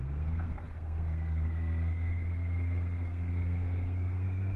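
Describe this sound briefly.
Kawasaki Z800's inline-four engine, fitted with an aftermarket exhaust, running under way. Its pitch climbs slowly as the bike gathers speed.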